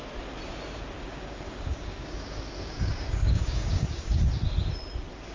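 Outdoor ambience: wind buffeting the microphone in low, uneven gusts, strongest about two and a half to four and a half seconds in, with a small bird's high, rapid chirping over it.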